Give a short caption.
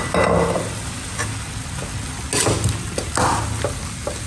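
Metal spatula scraping and clanking against a steel wok while stir-frying sliced beef, with the meat sizzling in oil.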